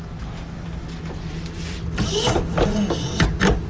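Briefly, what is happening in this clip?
Stainless pull-down kitchen faucet being handled over a steel sink: the spray head and hose are pulled out and let back.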